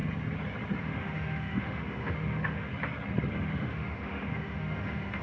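Boat engine running steadily with a low, even hum, with a few faint knocks about halfway through.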